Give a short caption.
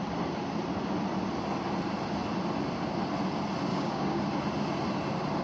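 Boeing 737-800's CFM56-7B turbofan engines running at taxi power as the airliner taxis close by: a loud, steady rumble and hiss with a faint high whine.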